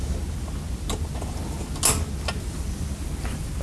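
A plastic dish rack stop snapping onto the end of a dishwasher's metal rack slide: one sharp click about two seconds in, with a few fainter ticks of plastic and metal being handled around it.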